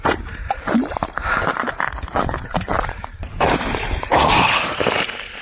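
Boots crunching on snow-covered lake ice: several irregular footsteps.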